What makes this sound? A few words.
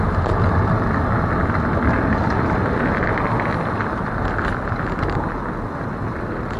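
siren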